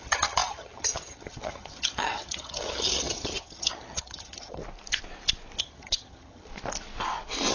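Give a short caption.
Close-miked slurping and chewing of sticky, sauce-coated spicy fire noodles: a continuous run of wet slurps, mouth noises and sharp clicks.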